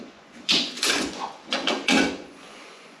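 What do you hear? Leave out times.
Metal tool scraping and clicking against the preload adjuster ring on a Polaris Ranger 1000's front coil-over shock as the ring is levered round without a hook spanner.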